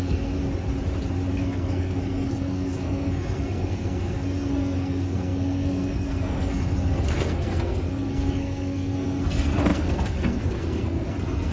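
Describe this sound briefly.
Caterpillar 320C excavator's six-cylinder diesel engine running steadily under hydraulic load, heard from the cab: a low hum with a steady tone above it that comes and goes.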